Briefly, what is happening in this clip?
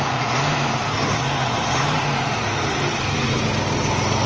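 Chevrolet 350 small-block V8 crate engine with headers and glass-pack dual exhaust, idling steadily.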